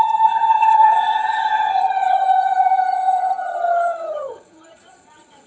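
Conch shells blown together during the puja: three long, steady, overlapping blasts at slightly different pitches, the second and third joining about half a second and half a second in, all sagging in pitch and cutting off near four and a half seconds in.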